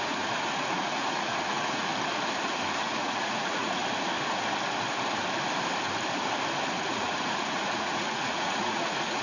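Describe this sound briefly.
Steady rush of a shallow river running over rocky rapids.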